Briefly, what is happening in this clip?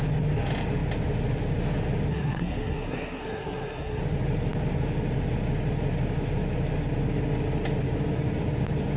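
Ladder truck's diesel engine running while the truck stands still, heard from the tiller cab.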